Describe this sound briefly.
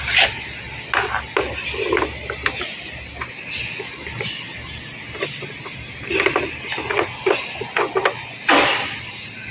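Sharp metal clicks and clinks from a steel sleeve and the jaws of a three-jaw chuck being handled as the part is clamped, coming in scattered clusters.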